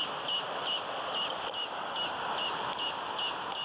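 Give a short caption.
Steady outdoor rushing noise.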